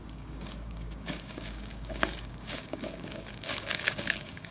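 Clear plastic wrap crinkling and crackling as gloved hands handle a plastic-sealed cardboard box, in irregular small crackles with a few sharper snaps about two seconds in and near the end.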